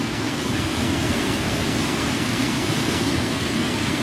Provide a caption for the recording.
The sound of a beach in Noirmoutier in September 2022. Recorded by me on a Tascam DR-05.